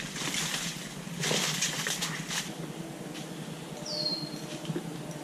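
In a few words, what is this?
rustling leaves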